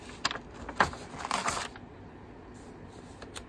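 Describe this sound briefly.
Pages of a spiral-bound sketchbook being turned and smoothed flat by hand: bouts of paper rustling and crinkling with sharp little clicks, about five of them with quiet gaps between.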